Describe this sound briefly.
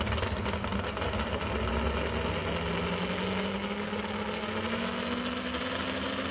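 Modified 4x4 pulling truck's engine running through open exhaust stacks.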